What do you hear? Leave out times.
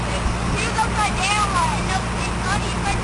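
Boat engine running at a steady idle, a low even hum, with children's voices chattering over it.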